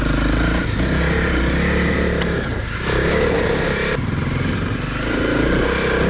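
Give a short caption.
Honda CRF250L's single-cylinder four-stroke engine riding a trail, its pitch rising and falling again and again as the throttle is worked and the gears change, with a few knocks along the way.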